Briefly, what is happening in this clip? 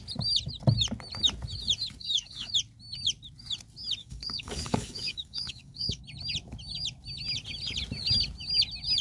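Chicks peeping without a break: a dense stream of quick, high cheeps, each sliding downward. A few low bumps come through.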